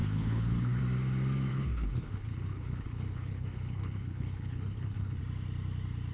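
Yamaha FZ-09's three-cylinder engine pulling away, its pitch rising for about two and a half seconds, then dropping suddenly as the throttle closes and running steadily at low revs while the bike rolls slowly.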